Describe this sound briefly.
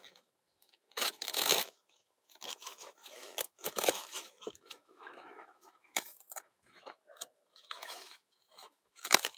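A cauliflower being harvested by hand: crisp crunching and tearing as the head is cut from its stem and the leaves are pulled off, in irregular bursts with a few sharp snaps.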